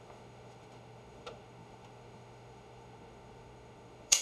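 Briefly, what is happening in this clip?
Hand tools clanking against metal while a seized exhaust manifold stud is worked out of a Ford 351 Windsor cylinder head.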